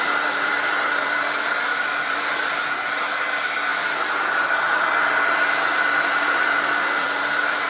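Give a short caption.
Handheld hair dryer running continuously, a loud steady rush of air with a whine over it, blown across wet paint to dry it faster.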